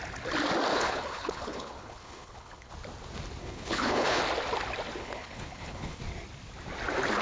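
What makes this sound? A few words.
water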